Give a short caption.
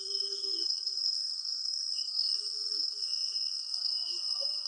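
Crickets trilling without a break, a steady high-pitched buzz.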